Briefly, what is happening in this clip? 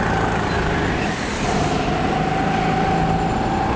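Go-kart's motor running hard, its pitch climbing and dropping back again several times as the kart speeds up and slows.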